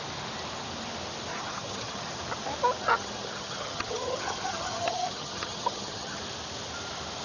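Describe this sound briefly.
Chickens clucking in short, scattered calls over a steady hiss.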